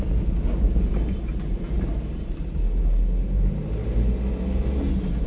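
Car cabin noise while driving: steady low engine and road rumble heard from inside the moving car.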